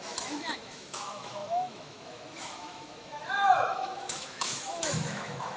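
Sepak takraw ball being kicked back and forth in a rally, several sharp thuds echoing in a large hall, with short shouts from players and crowd between the kicks.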